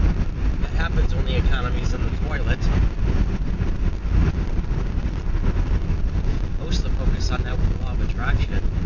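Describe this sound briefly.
Steady road and engine noise of a car cruising at highway speed, heard from inside the cabin as a loud, even low rumble.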